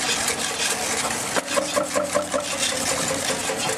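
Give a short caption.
Old Jelbart light-oil (kerosene) tractor engine running steadily under load while belt-driving a chaff cutter, with a fast, regular exhaust beat. A few times, stretches of louder, sharper beats come through.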